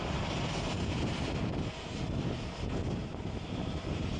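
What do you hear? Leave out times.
Boeing 737-800's twin CFM56-7B turbofan engines at takeoff thrust as the jet lifts off and climbs away: a steady, loud jet noise with a low rumble under a hiss.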